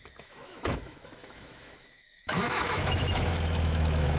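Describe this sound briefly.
Crickets chirping.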